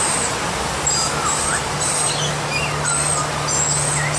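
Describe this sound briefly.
Birds chirping and calling: many short high chirps and a few brief falling and rising whistles, over a steady low hum.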